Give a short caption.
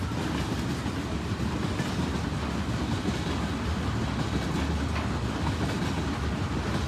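Freight train cars rolling past close by: a steady rumble of wheels on rail, with a few sharp clicks of wheels over rail joints.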